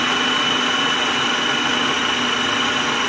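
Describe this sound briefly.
Electric food processor motor and blade running at one steady speed with a constant whine, chopping quartered onions roughly rather than to a paste.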